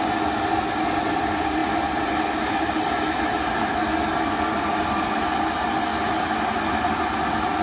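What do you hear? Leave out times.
Industrial machinery running steadily: a loud, even hiss with a steady multi-pitched whine on top, unbroken throughout.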